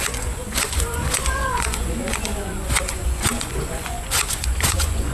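Long-handled grass shears snipping through grass stems, a sharp click with each cut, roughly two a second at an uneven pace.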